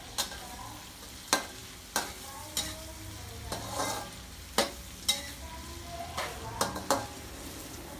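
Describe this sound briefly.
Whole shrimp frying in butter and garlic in a stainless steel wok, sizzling steadily.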